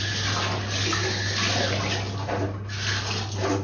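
Kitchen tap running into a sink, water splashing steadily. It starts suddenly, dips briefly about three seconds in, and stops just before the end.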